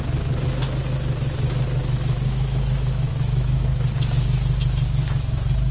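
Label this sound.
car engine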